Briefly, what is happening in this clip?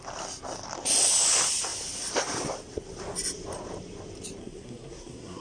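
Scattered clicks and knocks of test gear being handled.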